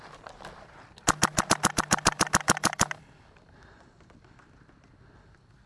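Paintball marker firing close by in a fast string of about sixteen shots, roughly nine a second. The string starts about a second in and lasts nearly two seconds.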